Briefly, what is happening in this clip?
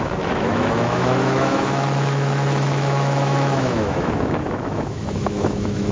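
Airboat's engine and propeller running at speed.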